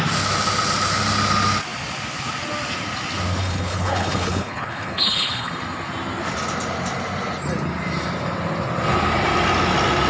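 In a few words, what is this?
bus engine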